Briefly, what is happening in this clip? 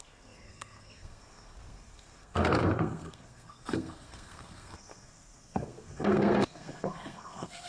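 Dough being shaped and rolled out on a wooden board set on a steel plate.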